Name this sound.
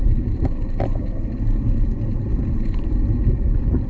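rumble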